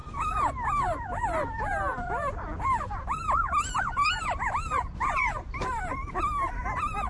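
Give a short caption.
A litter of young puppies whimpering, many short high rising-and-falling cries overlapping one another.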